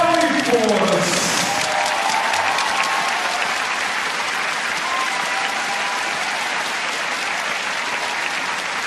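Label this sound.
applause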